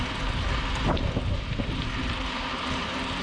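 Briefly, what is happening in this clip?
Wind rumbling on an action camera's microphone while cycling on a paved path, over the hum of the bicycle's tyres on the asphalt, with a few sharp knocks from bumps.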